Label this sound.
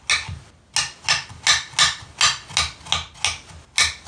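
knife chopping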